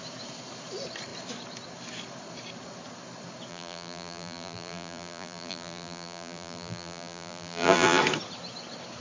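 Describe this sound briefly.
Outdoor ambience with small birds chirping over and over, short high chirps that fall in pitch.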